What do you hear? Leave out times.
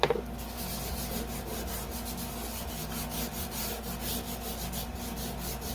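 Soft chalk pastel rubbed on paper in a steady run of quick scratchy back-and-forth strokes, with fingers working the pastel into the paper.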